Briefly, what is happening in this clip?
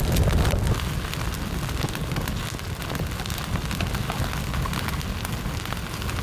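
Campfire of dry twigs and sticks burning, crackling and popping throughout.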